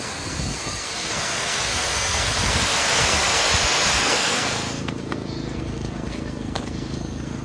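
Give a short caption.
Water rushing and splashing through the gaps in wooden canal lock gates.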